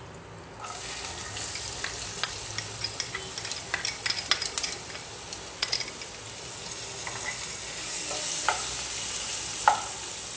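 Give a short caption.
Chopped onions sizzling in hot oil in a nonstick frying pan, stirred with a wooden spatula that scrapes and taps against the pan.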